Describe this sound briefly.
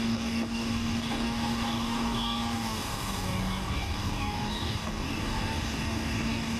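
Electric juice extractor's motor running with a steady hum while it juices aloe vera gel and ginger.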